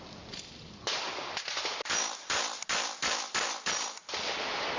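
A Glock 22 .40 S&W pistol in a CAA Micro Roni carbine stabilizer firing a string of shots: two single shots, then six in quick succession about a third of a second apart, with a metallic ring after several of them.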